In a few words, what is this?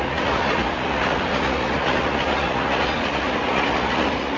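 train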